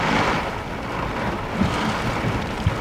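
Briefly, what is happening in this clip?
Heavy rain beating on a car, heard from inside the cabin.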